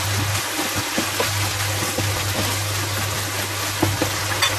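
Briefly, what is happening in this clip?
Minced beef sizzling in a frying pan while a wooden spatula stirs it, with scattered taps and scrapes of the spatula against the pan. A steady low hum runs underneath.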